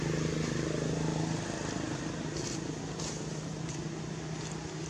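An engine running steadily with a low, even hum, a little louder in the first second or so.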